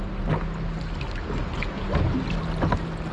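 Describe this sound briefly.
Wind buffeting the microphone over a steady low rumble of a small boat on open water, with scattered knocks and clatter from gear being handled aboard.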